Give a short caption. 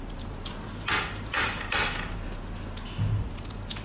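Close-miked eating sounds of someone chewing boiled pork and handling it with the fingers.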